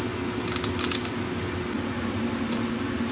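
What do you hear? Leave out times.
A steady mechanical hum with a low drone runs throughout. Over it come occasional clicks and a few short knocks as the rear window panel is pushed onto the Gator's roof-frame brackets.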